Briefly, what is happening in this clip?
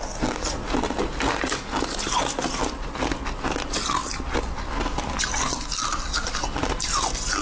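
Freezer frost being bitten and chewed, close-miked.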